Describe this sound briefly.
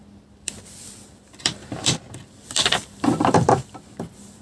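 Hands handling thin hookup wires on a wooden bench.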